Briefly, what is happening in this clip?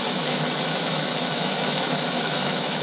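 Handheld gas soldering torch burning with a steady, even hiss, heating copper shower-valve fittings ahead of soldering.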